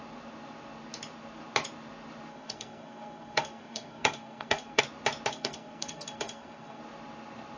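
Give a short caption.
Logitech G203 gaming mouse's click switches being pressed: a few single clicks.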